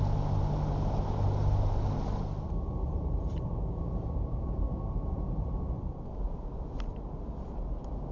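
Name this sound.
outboard motor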